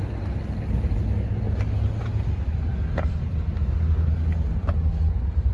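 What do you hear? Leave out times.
2015 Subaru Forester's flat-four engine idling with a steady low hum, with a few light clicks of handling noise over it.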